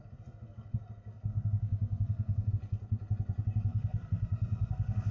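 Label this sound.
motor scooter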